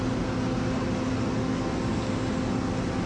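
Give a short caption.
Steady machine hum with a few steady tones over a rough noisy base, growing slightly louder.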